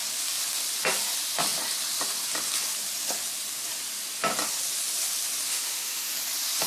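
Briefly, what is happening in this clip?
Shrimp sizzling as they flash-fry in hot oil in a nonstick wok, stirred and turned with a wooden spatula that knocks and scrapes against the pan in frequent sharp taps.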